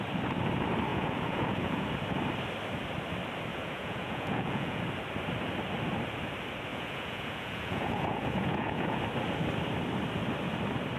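Ocean surf breaking on a beach, with wind buffeting the microphone. The noise swells louder twice, once a second or two in and again near the end, as waves break.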